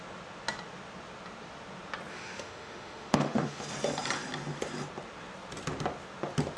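A glass mixing bowl set down on a wooden table with a sharp clack about three seconds in, followed by a wooden spoon knocking and scraping around a ceramic mixing bowl as thick batter is stirred. Before the clack there are only a few faint clicks.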